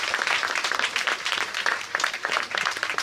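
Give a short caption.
Applause from an audience of schoolchildren, many hands clapping at once.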